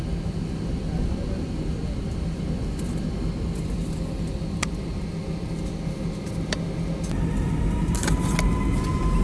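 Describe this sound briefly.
Turbofan engines of an Airbus A320-family airliner heard from the cabin: a steady low rumble while taxiing.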